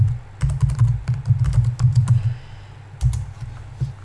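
Typing on a computer keyboard, very loud with the microphone on the same desk: quick runs of keystrokes, a pause about two and a half seconds in, then a last short run.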